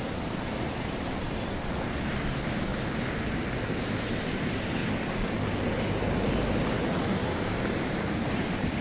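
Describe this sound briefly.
Steady city street noise of traffic on snow-covered roads: an even rushing sound with no breaks.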